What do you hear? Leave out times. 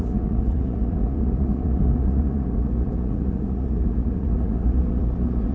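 Car driving along a city street, heard from inside: a steady low rumble of engine and road noise.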